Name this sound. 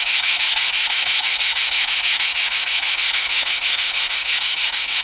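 sandpaper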